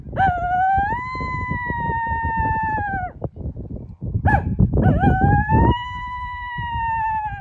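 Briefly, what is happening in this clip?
Coyote howls blown on a mouth diaphragm call through a Game Changer amp horn turned around to muffle the sound.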